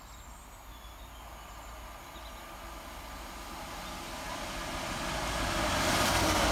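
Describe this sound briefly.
DB Cargo Class 66 diesel locomotives, their two-stroke V12 engines running, passing through at speed. The sound swells to a loud peak as they go by.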